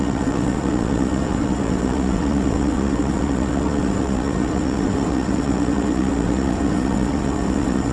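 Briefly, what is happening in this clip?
Refrigerator running: a steady electric hum with a low rumble underneath and a faint high whine.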